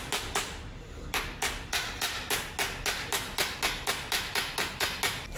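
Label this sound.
hacksaw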